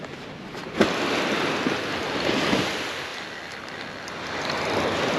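The zipper of a soft fish cooler bag pulled shut in one quick zip that rises in pitch, with a single click a little over a second later. After it, surf washes onto the beach, swelling and fading.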